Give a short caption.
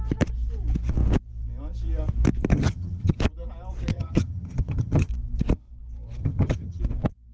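Handling noise close to the camera: rustling fabric and repeated knocks and scrapes, over the steady low rumble of a moving gondola cabin, with snatches of quiet talk.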